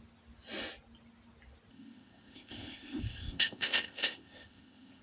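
Wooden chopsticks clicking against a plate: a quick cluster of sharp clicks a little past halfway through, after a short breathy puff about a second in.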